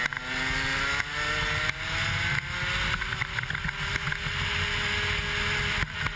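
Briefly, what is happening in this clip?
A 125cc two-stroke kart engine at racing speed, its pitch climbing as it accelerates, holding high along a straight.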